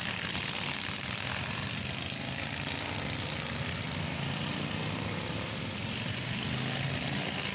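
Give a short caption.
Several motorcycle engines running as cruiser motorcycles pull away one after another.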